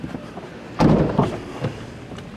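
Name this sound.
car door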